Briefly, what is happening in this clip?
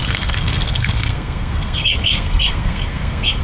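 Small songbirds chirping in short quick series, with splashing and wing flutters as they bathe in a stone birdbath, over a low steady hum.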